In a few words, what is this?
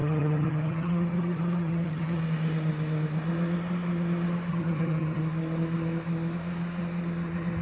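jet ski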